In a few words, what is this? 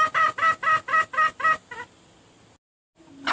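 junglefowl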